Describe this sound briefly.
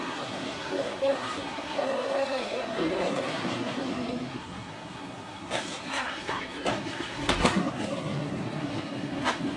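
On-board audio of a NASCAR Cup stock car's V8 running at speed in the pack, its note bending and falling away as the car is hit in the right rear.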